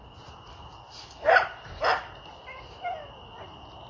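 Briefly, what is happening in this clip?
Pit bull barking in short barks: a pair, another pair, a single softer one.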